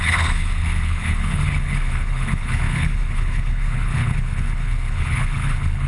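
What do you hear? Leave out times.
Mitsubishi Lancer Evolution IX's turbocharged 2.0-litre four-cylinder engine running under way, heard from inside the car over steady road rumble.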